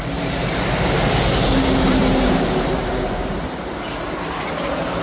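A motor vehicle passing by, its engine and road noise swelling to a peak about two seconds in and then fading.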